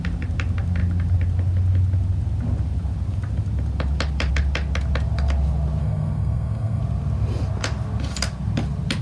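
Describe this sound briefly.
A makeup sponge dabbing paint onto a small wooden leaf cutout.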